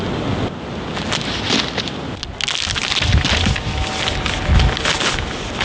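Footsteps and shuffling on dry leaves and grass, with irregular crackling and rustling and a few low thumps near the end.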